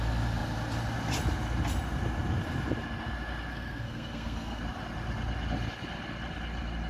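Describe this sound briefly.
East Midlands Railway Class 222 Meridian diesel multiple unit moving slowly past, its underfloor diesel engines running with a steady low drone.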